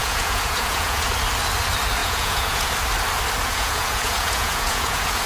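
Steady hiss with a low rumble underneath, unchanging throughout.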